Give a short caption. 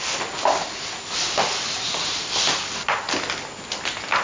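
Pegs and glass marbles clicking and knocking on a wooden peg-solitaire board as they are lifted out of and set into its holes.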